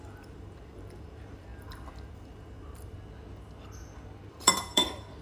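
A metal spoon clinks twice against a ceramic bowl near the end, two sharp ringing strikes close together, over faint small eating clicks.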